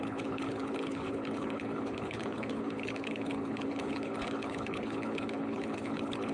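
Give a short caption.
Motorcycle engine running steadily at cruising speed.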